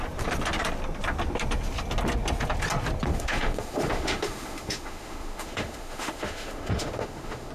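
Irregular knocks, clicks and thuds of someone moving about on a sailboat's deck and hatch, denser in the first half and thinning out later. A faint steady hum comes in about halfway.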